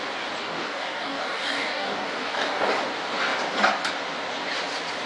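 Steady shop background noise, with a few short knocks and rustles about two and a half and three and a half seconds in as parts are handled inside a model jet's fibreglass fuselage.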